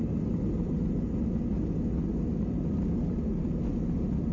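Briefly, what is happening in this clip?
Jet airliner cabin noise while the aircraft taxis on the ground: a steady, even low rumble from the idling engines and airframe, with no spool-up to takeoff power.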